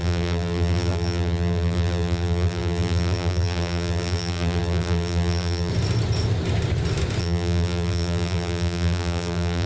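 Steady low drone of a bus's engine and road noise heard from inside the passenger cabin, with a few faint rattles.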